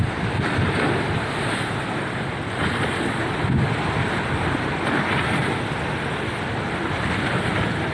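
Steady rush of churned water as a pilot boat runs close alongside a moving ship, its bow wave and wake spraying, with wind buffeting the microphone in occasional gusts.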